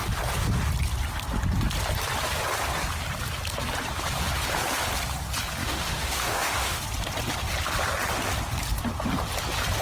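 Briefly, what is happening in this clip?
Bare feet sloshing and splashing through shallow muddy water, with wind rumbling on the microphone.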